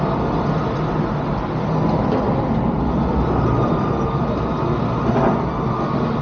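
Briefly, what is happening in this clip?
Trailer winch running steadily with a faint whine, letting the 1926 Ahrens-Fox fire truck down the tilted car-hauler deck.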